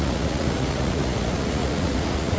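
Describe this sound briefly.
Steady rushing roar of a swollen mountain river in monsoon spate, running fast over rocks as white water.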